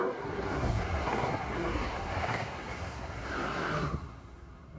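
Amtrak Keystone train passing at speed, pushed by an ACS-64 electric locomotive at the rear. It opens with a short horn blast, then a rush of wheel and air noise that cuts off about four seconds in as the end of the train goes by.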